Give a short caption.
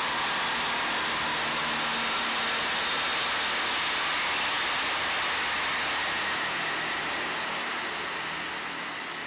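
Chiltern Railways diesel multiple unit's engines running loudly beside the platform, a dense steady drone with a low hum.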